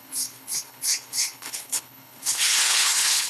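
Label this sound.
scissors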